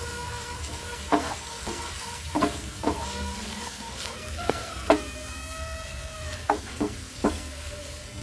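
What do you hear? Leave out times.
Sliced tomatoes and onions sizzling steadily in a nonstick frying pan while a wooden spatula stirs them, knocking and scraping sharply against the pan many times.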